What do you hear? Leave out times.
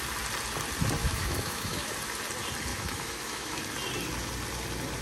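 Beef steaks and onions sizzling steadily in a frying pan as thick potato cream is poured over them.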